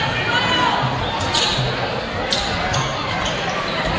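A basketball bouncing on a hardwood gym floor, with a few sharp strokes, against the hum of voices in a large gymnasium.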